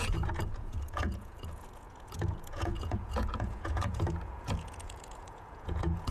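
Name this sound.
rumble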